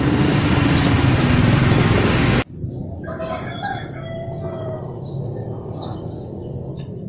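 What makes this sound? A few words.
ambience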